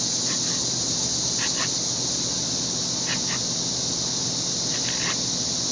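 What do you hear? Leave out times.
A steady high cicada chorus, with the rasp of a Silky GomBoy curved pruning saw cutting a notch in a wooden handle.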